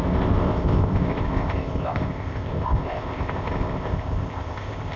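Wind rushing over a helmet camera's microphone and the rattle and rumble of a downhill mountain bike riding fast over a dirt trail. A few short pitched sounds come through about one and a half and two and a half seconds in, and a pair near the end.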